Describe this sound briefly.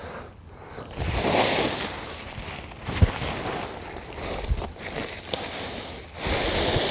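A sack handled and lifted with rustling and a few knocks.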